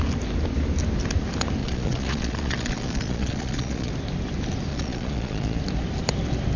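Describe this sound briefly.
A cat chewing dry kibble: irregular small crunches and clicks over a steady low background rumble.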